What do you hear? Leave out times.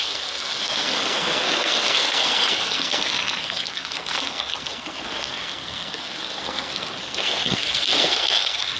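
Small lake waves washing in over a shore of rounded pebbles.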